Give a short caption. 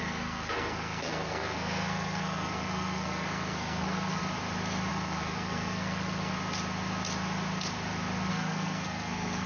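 A small engine or motor running steadily with a constant low hum, with a few faint clicks.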